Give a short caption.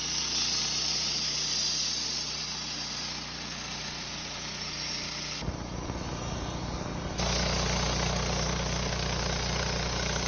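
Wood-Mizer LT15 bandsaw mill running as its blade saws through a cedar cant, a steady motor hum with the hiss of the cut. The sound shifts abruptly in level and tone several times.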